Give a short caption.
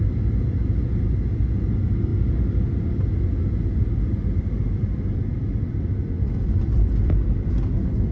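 Steady low rumble of engine and airflow inside an airliner cabin on final approach.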